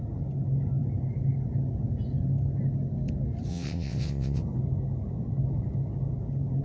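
Steady low rumble and drone of a moving vehicle heard from inside, with a short run of sharp clicks or rattles about three and a half to four and a half seconds in.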